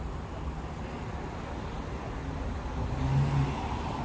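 A motor vehicle's engine running with a steady low rumble, a low hum growing stronger about three seconds in.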